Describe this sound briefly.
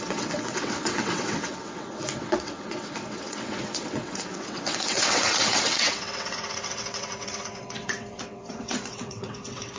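Water coming to the boil in a stainless steel pot of instant ramen noodle blocks.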